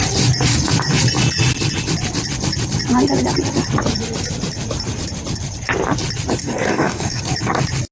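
Spices being ground on a sil-batta, a hand-held stone rubbed back and forth over a flat stone slab, scraping in repeated strokes. A short falling whine-like cry sounds at the very start, the loudest moment, with a few fainter short cries later.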